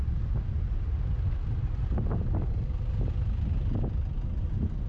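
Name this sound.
wind noise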